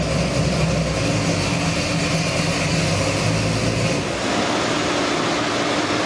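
Ford 347 stroker small-block V8 idling steadily at about 950 rpm on an engine dyno, settled back down just after a full-throttle power pull.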